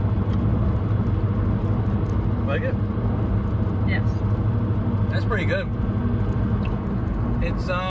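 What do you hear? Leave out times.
Steady low drone of a car heard from inside its cabin.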